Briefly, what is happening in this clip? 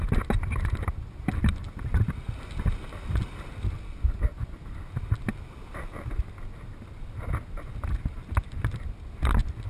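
Irregular thumps and rustles from a body-worn camera jostling as its wearer walks across sand.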